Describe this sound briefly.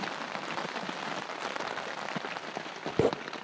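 Steady rain falling on the canvas of a Polish lavvu tent, heard from inside: a continuous hiss with the taps of many single drops striking the fabric.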